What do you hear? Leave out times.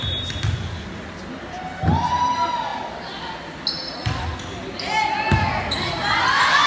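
A volleyball rally in a gymnasium. The ball is struck several times, making sharp, echoing thumps, amid short shouts from players.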